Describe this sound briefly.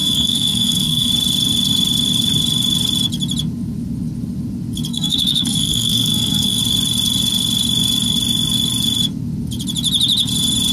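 Emma field cricket (Teleogryllus emma) stridulating.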